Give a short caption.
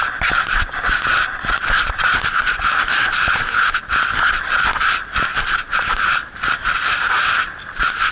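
Continuous scraping and rubbing handling noise on an action camera carried by a walking hiker, with many small scratchy knocks and a steady hiss.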